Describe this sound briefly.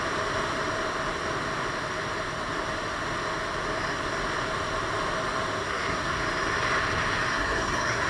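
Piaggio Beverly 500 scooter riding at road speed: a steady rush of wind and road noise over the on-board camera.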